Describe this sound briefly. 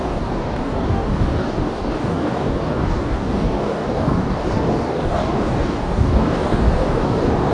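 Steady rush of ocean surf breaking against the shore, with wind buffeting the microphone.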